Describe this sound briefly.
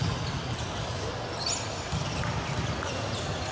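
Volleyball play in a large echoing gym.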